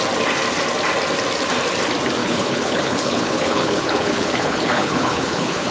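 Batter-coated fish pieces deep-frying in a large kadai of hot oil, the oil sizzling and bubbling steadily.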